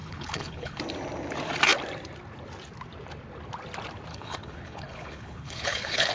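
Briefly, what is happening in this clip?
Oyster shells and rocks clattering and scraping in wet mud as they are dug through and turned over by gloved hands and rubber boots, in a series of short irregular bursts.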